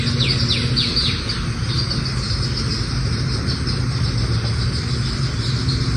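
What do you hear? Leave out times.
Small birds chirping in short quick bursts over a steady low background hum.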